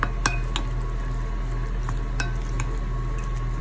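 Wooden spoon stirring raw pork strips in a glass bowl. Sharp clicks of the spoon against the glass come twice with a short ring, about half a second in and again about two and a half seconds in, with fainter taps near the end, over a steady low hum.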